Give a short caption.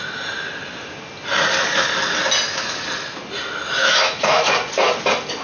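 A man snoring: long, rasping drawn-out breaths.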